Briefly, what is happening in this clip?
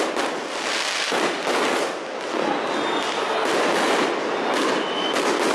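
Fireworks display: a continuous, irregular barrage of bangs and crackling bursts.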